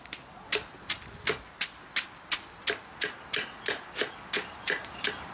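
Knife chopping a banana stem into pieces against a wooden log, a steady run of quick chops about three a second.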